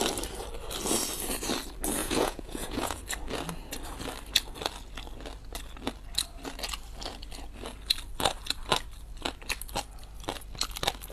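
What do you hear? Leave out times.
Close-miked eating: a crisp pan-fried vegetable-stuffed pastry is bitten into and chewed. Its fried crust crunches, and there are wet mouth clicks.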